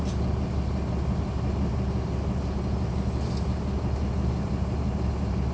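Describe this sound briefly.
Caterpillar C13 ACERT diesel engine of a NABI 40-foot transit bus running at a steady speed, heard from inside the cabin. A few faint clicks and rattles sound over it.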